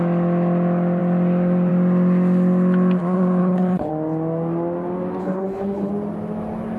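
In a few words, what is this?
race car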